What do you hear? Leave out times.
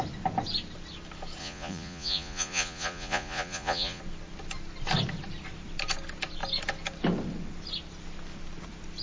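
Trolley jack being worked under a car, giving scattered sharp metal clicks.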